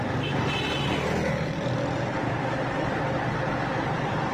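Steady road-traffic noise, with a vehicle passing about half a second in.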